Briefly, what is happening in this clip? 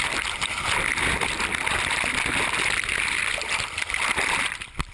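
A breaking wave and its foam washing over a camera held at the waterline.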